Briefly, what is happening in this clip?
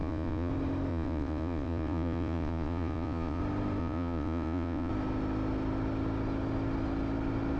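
BMW R1150GS air-cooled boxer-twin engine running steadily while the bike is ridden.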